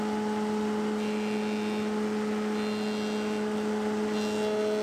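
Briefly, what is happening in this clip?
Spindle moulder running with a steady hum.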